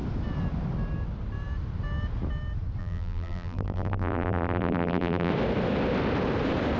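Wind buffeting the microphone in paraglider flight, with a flight variometer beeping short tones about twice a second, the beeping that signals a climb. About halfway through the wind gets louder and covers the beeps.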